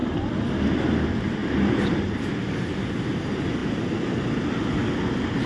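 Truck engine running with a steady low rumble as the truck pulls up.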